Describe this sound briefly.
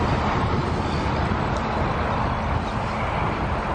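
Wind noise on the microphone and tyre noise from a bicycle riding along a paved trail, a steady low rumble.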